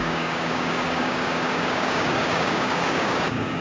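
Seawater rushing and foaming, a steady wash that builds slightly and drops away sharply near the end.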